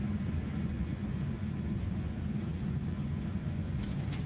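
Automatic car wash equipment running: a loud, steady, deep noise, with a few faint clicks near the end.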